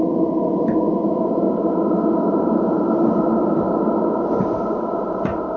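Held, dark drone from the Aetherium 'Whispers of the Damned' sampled-voice patch, built from growled vocals recorded inside a cardboard spring-tube toy that gives it a cavernous tone; several steady pitches sound together, with a couple of faint clicks.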